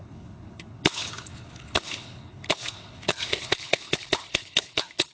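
Airsoft Glock 19 replica pistol firing: three sharp single shots about a second apart, then a rapid string of about ten shots at roughly five a second.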